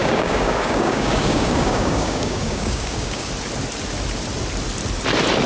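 Thunderstorm: steady rain with thunder rumbling, and a louder thunderclap breaking in about four and a half seconds in.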